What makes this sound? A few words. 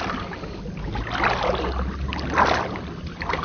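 water splashing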